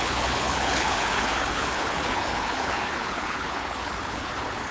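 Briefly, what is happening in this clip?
Road traffic on a city street.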